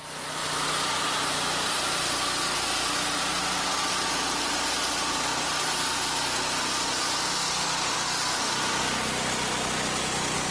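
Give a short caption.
Electric concrete joint saw and its dust vacuum running steadily while a floor joint is cut open, a constant mechanical hum and hiss.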